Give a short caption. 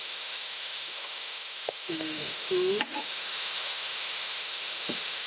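Raw shrimp sizzling on the hot grill grate of a Ninja Foodi Grill as they are laid down with tongs: a steady high hiss, with a couple of sharp clicks of the tongs against the grate.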